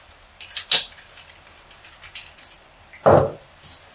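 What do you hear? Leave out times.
A screwdriver turning screws into a four-barrel carburetor: light metallic clicks and ticks, with a few louder knocks and a short scrape as the carb body and tools are handled.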